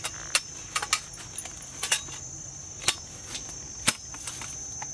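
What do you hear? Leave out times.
Steady high-pitched insect drone, with irregular sharp clicks and knocks of something being handled.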